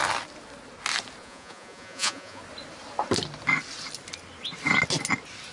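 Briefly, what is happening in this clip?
Ridge gourd being sliced on a bonti (curved floor blade), the pieces dropping into a steel bowl of water. It comes as a string of irregular sharp clicks and knocks, some ringing briefly off the metal bowl.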